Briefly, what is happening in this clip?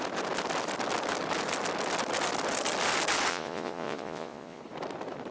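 Heavy wind buffeting the microphone held out of the window of a fast-moving High Speed Train, over the train's running noise.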